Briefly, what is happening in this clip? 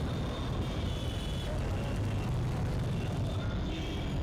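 Street traffic noise: a steady rumble of motorcycles and other light vehicles passing on the road, with faint high tones here and there.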